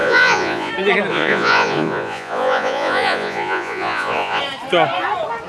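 Several people talking and calling out at once, with high children's voices among them.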